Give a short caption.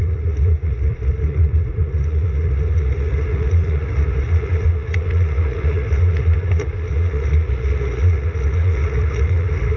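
Wind buffeting the microphone of a handlebar-mounted camera on a moving road bicycle: a steady, loud, low rumble, mixed with the tyres rolling on asphalt.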